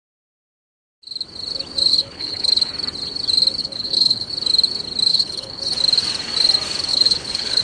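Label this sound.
cricket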